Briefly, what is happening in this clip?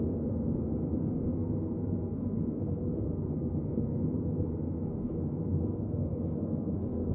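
A loud, steady low rumbling drone, a suspense soundtrack effect.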